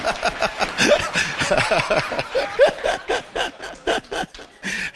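A man laughing hard into a handheld microphone: a rapid run of short bursts of laughter that grows quieter near the end.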